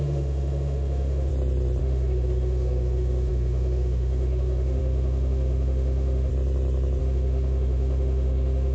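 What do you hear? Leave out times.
Cold start of a 2016 Audi S4's supercharged 3.0-litre V6 through longtube headers and a catless CTS Turbo cat-back exhaust: a short crank.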